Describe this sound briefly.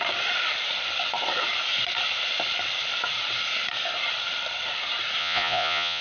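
Pieces of milkfish (bangus) deep-frying in hot oil in a wok, a loud steady sizzle that starts abruptly as the fish goes into the oil.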